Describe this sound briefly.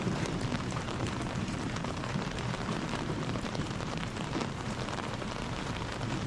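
Steady rain falling on a city street: an even, unbroken hiss, with a low city rumble underneath.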